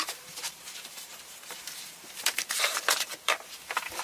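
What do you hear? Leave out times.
Boxes of charcoal and a tin of pastels being set down on a cutting mat on a wooden desk: a series of sharp knocks and taps.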